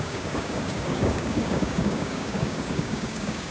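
Thunderstorm: thunder rumbling over steady rain, loudest in the middle and easing off near the end.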